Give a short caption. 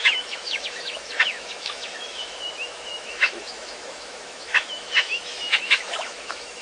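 Outdoor chorus of many birds giving short, sharp chirps in quick irregular runs, over a steady insect buzz and a faint unchanging tone.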